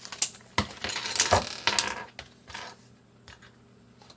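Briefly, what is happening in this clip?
A foil Lego minifigure bag being cut open with scissors and crinkling, with small plastic Lego pieces clattering onto a tabletop.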